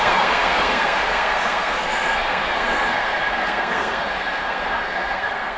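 Passenger train hauled by two Class 47 diesel locomotives running away into the distance. Its rumble fades slowly under a steady high whine, then the sound cuts off suddenly near the end.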